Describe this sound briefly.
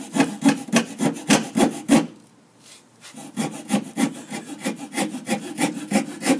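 Coping saw cutting by hand through wooden trim moulding, following the traced profile line to cope the joint.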